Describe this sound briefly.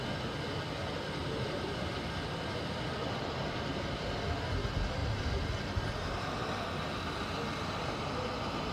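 Steady din of a busy indoor exhibition hall.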